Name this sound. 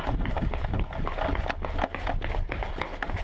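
footsteps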